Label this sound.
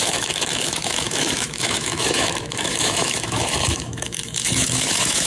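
plastic wrapper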